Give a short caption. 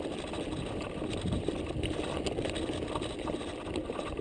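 Mountain bike ridden over loose, rocky singletrack, heard from a camera on the rider or bike: tyres crunching over stones and the bike rattling, with a steady hum and wind noise.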